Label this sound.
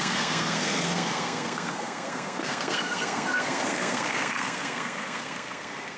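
car traffic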